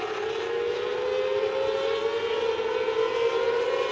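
Several winged mini sprint cars racing on a dirt oval, their engines held at high revs in a steady, overlapping whine that slowly rises in pitch.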